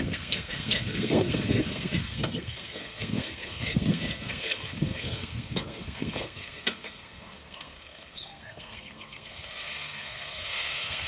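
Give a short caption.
Food sizzling in hot oil in a pan, with a spatula stirring and scraping against the pan.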